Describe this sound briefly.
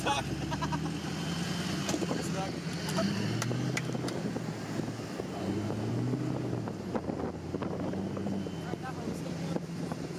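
Pickup truck driving slowly along beach sand, heard from the cab with the window open: steady engine and tyre noise, with people's voices outside.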